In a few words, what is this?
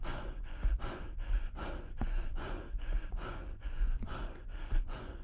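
breathing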